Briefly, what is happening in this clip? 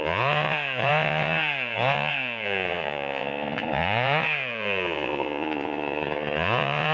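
Two-stroke chainsaw revving up and dropping back again and again as it cuts through pine branches, with a few longer full-throttle cuts between the short bursts.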